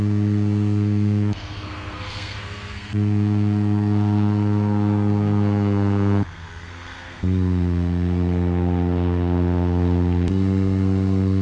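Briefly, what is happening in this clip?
Paramotor engine and propeller running at a steady, even pitch, heard up close from the frame.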